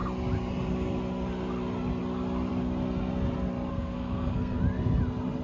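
Motorboat engine running at a steady pitch, over a rough low rumble of wind and water.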